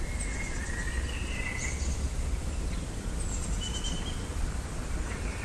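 Songbirds calling: a few short whistled notes and brief high, rattling trills come and go over a constant low rumble.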